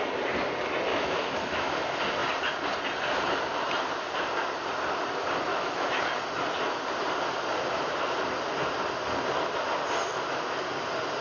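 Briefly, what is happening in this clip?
Westinghouse R68 subway car running at steady speed, heard from inside the car: a loud even rumble of wheels on rail with scattered faint clicks.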